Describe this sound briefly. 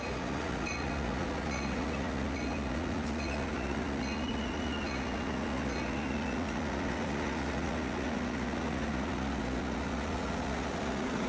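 Diesel locomotive idling close by: a loud, steady, low engine hum that stays unchanged.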